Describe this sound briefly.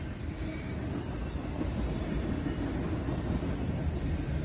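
Freight train of autorack cars rolling past close by: a steady rumble and rattle of steel wheels on the rails, with a few short high wheel squeals.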